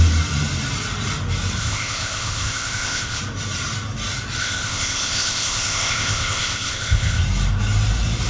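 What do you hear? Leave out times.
A 1/28-scale RC drift car's small electric motor and tyres sliding on a printed track mat.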